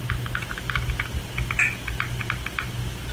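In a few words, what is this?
remote control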